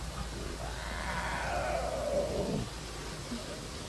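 A lion cub's mewing call: one drawn-out bleat-like cry starting about a second in, rising and then falling in pitch over about two seconds.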